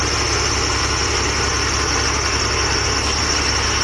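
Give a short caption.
Komatsu D58E bulldozer's diesel engine running hard as the dozer works against a stuck dump truck.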